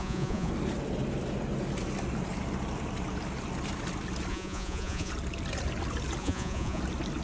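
Water running steadily out of a field drain pipe that has just been cleared of a blockage of tree roots, with an engine running low underneath.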